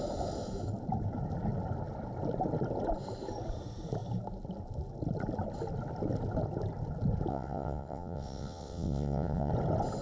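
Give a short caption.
Scuba diving heard underwater: air bubbling up from regulator exhalations in low rumbling swells.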